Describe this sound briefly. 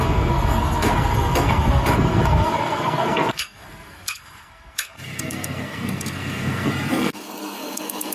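Workshop sounds of hand tools on a truck differential.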